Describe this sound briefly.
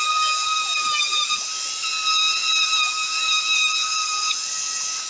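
Small hand-held disc sander running steadily on a car door panel, a high whine over a hiss, as it cuts back freshly sprayed paint.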